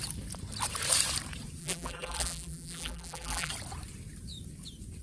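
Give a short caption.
A hooked nurse shark thrashing in shallow water, making repeated splashes in bunches, with a quieter spell in between. A steady low rumble runs underneath.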